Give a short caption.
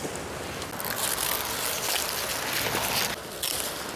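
Hand snips cutting dahlia stems.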